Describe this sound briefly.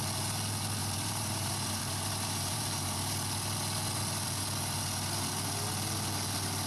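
Engines of two lifted mud trucks running steadily under load in a tug of war, a low engine note that swells and rises in pitch a couple of times as the throttle is pushed.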